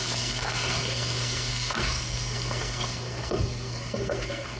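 Light kitchen handling sounds over a faint steady hiss and hum: one sharp knock about two seconds in, then a few light taps near the end as a knife cuts raw steak on a plastic cutting board.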